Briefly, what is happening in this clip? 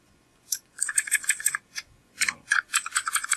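Computer keyboard typing.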